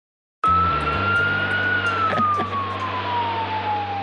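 Emergency vehicle siren wailing, starting abruptly about half a second in: one tone that rises slightly, then falls slowly and steadily in pitch, over the steady drone of the vehicle's engine.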